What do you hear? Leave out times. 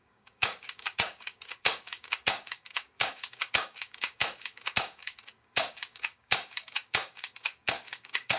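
Airsoft Colt Python gas revolver firing double action, a string of sharp cracks.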